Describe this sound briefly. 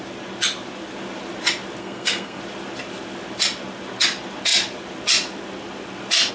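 Hand tool working at a rifle stock's forend: about a dozen short, sharp scraping or cutting strokes at irregular intervals.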